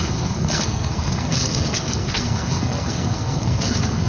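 Steady low wind rumble on the microphone, with a few brief faint rustles scattered through it.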